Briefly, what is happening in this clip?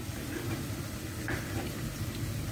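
A knife slicing tomatoes on a plastic cutting board.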